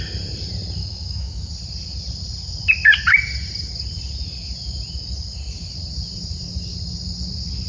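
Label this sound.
bulbul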